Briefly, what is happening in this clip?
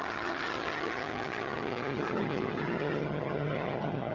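Chengdu J-10CY fighter jets flying past, their Russian-designed AL-31F turbofan engines making loud jet noise that swells and fades with each pass.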